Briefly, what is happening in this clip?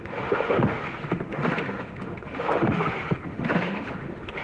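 Oars dipping and pulling through water in a steady rowing rhythm.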